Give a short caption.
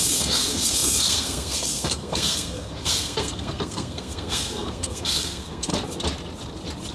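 Steam locomotive working slowly, heard from its footplate.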